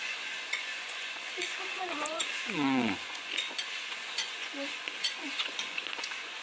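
Close-up mealtime sounds: crackly hiss with scattered sharp clicks of chewing and utensils on dishes. A brief falling voice sound is the loudest moment, about two and a half seconds in, with a few short voice fragments later.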